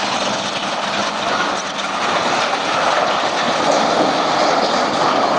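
A tall wooden and sheet-metal structure collapsing as a crane pulls it over: a long crashing and clattering of breaking timber and metal, loudest in the middle of the collapse.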